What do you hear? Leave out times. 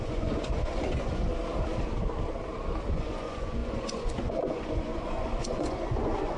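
Mountain bike ridden over a wet, muddy trail: tyres rolling and the bike rattling steadily.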